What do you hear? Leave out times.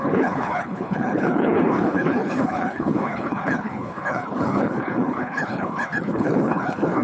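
A large flock of Canada geese honking in flight, with many calls overlapping in a continuous chorus.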